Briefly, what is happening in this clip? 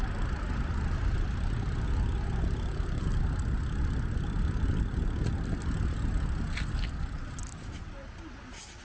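Road traffic on a busy multi-lane street: cars and trucks passing close by in a steady, loud wash of tyre and engine noise.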